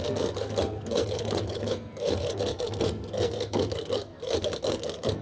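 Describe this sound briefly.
Gomeran chácaras (large wooden castanets) clacking in a dense, rapid rattle over tambores gomeros, big goatskin-headed drums beaten with sticks by a group of players, for a traditional procession.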